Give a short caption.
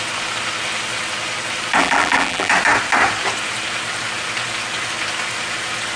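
Greens sizzling steadily in a skillet over a gas flame.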